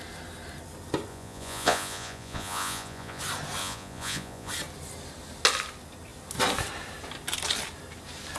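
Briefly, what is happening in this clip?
Intermittent scraping and rubbing on a wooden cutting board, with light knocks, as chopped onion and garlic are pushed off it into a plastic tub and the board is shifted on the wooden benchtop.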